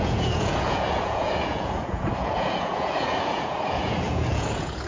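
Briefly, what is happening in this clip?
Class 37 diesel locomotive giving two short blasts on its two-tone horn.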